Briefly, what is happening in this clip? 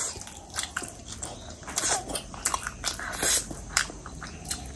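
Close-miked eating: a person chewing a big hand-fed mouthful of rice and curry, with wet smacking and irregular sharp clicks of the lips and mouth.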